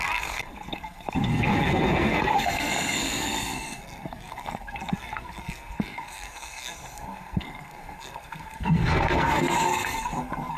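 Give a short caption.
Scuba diver's breathing underwater.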